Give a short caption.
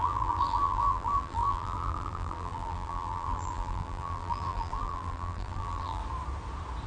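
Birds chirping in the background: a continuous warbling run of notes with a few brief higher chirps over it.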